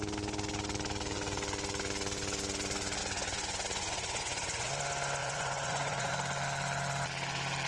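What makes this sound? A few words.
helicopter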